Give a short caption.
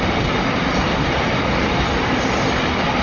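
Loaded BLC container wagons of a freight train rolling past at speed.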